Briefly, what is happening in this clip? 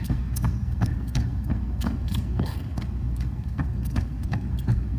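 Running shoes jogging on a hardwood gym floor.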